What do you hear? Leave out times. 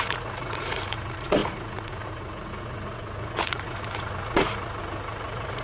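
A car tyre rolling over and crushing crunchy snacks and small plastic objects on asphalt: scattered sharp cracks and crunches.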